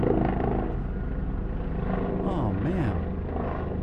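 Helicopter flying over, the steady beat of its rotor blades filling the room; it is so loud.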